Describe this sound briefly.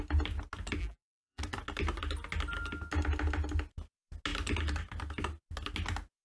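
Fast typing on an Epomaker GK87 mechanical keyboard fitted with hand-lubed Gateron Yellow linear switches: dense runs of keystroke clacks, broken by brief pauses.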